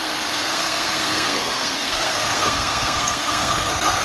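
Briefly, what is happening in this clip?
Electric drill with a spade bit running and boring holes in wood, a steady motor whine and cutting noise.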